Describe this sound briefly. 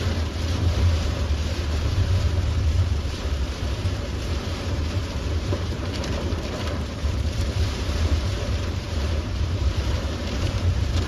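Heavy rain pelting a car's windshield and roof, heard from inside the cabin over a steady low rumble of the moving car.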